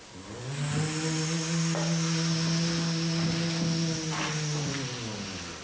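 A steady low hum standing in for an engine sound. It swells in about half a second in, holds one even pitch for about four seconds, and fades away near the end.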